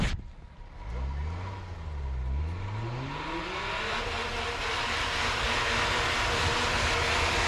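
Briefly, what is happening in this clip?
Nissan Patrol 4x4 engine working hard under load on a snowy climb.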